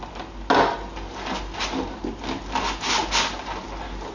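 An electric scooter's handlebar piece being worked onto its steering column: a sharp knock about half a second in, then several short scraping, rubbing sounds as the parts are pushed together.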